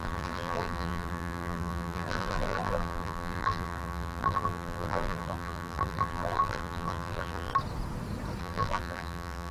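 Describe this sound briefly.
Steady outdoor background noise with scattered sharp clicks and taps.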